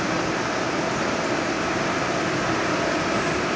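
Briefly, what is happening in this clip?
EFI VUTEk HS100 Pro wide-format UV-LED inkjet printer running while printing, a steady mechanical hum and whir with a few faint held tones and no breaks.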